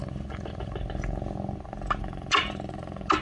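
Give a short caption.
Lynx point Siamese cat purring loudly and steadily, close up. Three sharp clicks cut through.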